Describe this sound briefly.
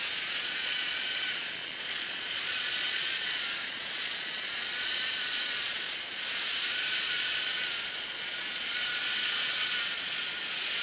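LEGO Mindstorms NXT robot's servo motors whining and gears whirring as it drives.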